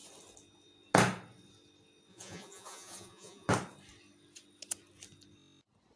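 Metal baking tray knocked down on a stone countertop twice, about two and a half seconds apart, over a faint steady hum.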